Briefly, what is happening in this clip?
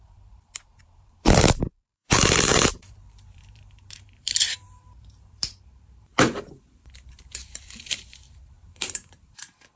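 Small metal jewellery and trinkets being handled: a string of sharp clicks and light metal clinks.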